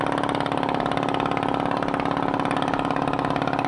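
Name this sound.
boat engine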